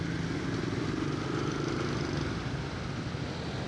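Kawasaki KLX 150 single-cylinder motorcycle engine running steadily at low speed in stop-and-go traffic, heard from a helmet camera, with the surrounding traffic mixed in.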